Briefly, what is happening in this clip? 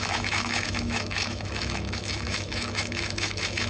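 Thin cigarette rolling paper rustling and crinkling softly as fingers roll it around loose herb into a joint, over a faint steady low hum.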